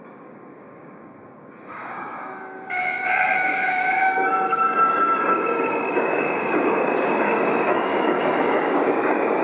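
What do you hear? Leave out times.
R160A-2 subway train accelerating out of the station.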